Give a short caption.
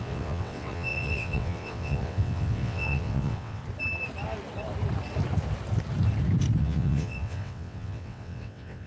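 Wind gusting over the microphone in a low, uneven rumble, with choppy water washing against the shoreline rocks.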